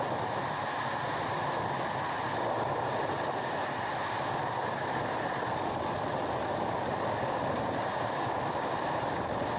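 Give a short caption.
Loud, steady rush of wind on a helmet-mounted camera microphone, together with the jump plane's engine and propeller at the open door, giving way to the rush of air in freefall.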